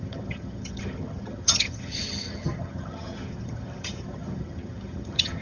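Scissors and cloth being handled on a tabletop: a few faint clicks, the sharpest about one and a half seconds in, and a soft fabric rustle just after it.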